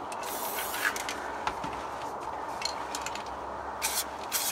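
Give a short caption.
Aerosol spray paint can hissing in a series of bursts of varying length with short gaps, ending in several quick short sprays, as white and light blue paint is laid on. A sharp click.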